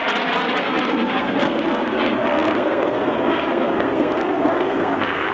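Aircraft engine running steadily and loudly, a constant roar with no gunfire.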